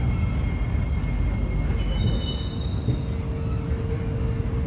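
Interior sound of an SMRT C751B metro train: a steady low rumble under several steady high-pitched whines and squeals. The whines change about two seconds in, and a lower steady hum joins about three seconds in.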